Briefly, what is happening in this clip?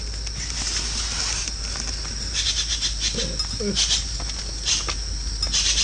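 A wooden cattle bell (mõ) hung on a water buffalo's neck clacking in irregular clusters as the herd moves, over a steady high chirring of crickets.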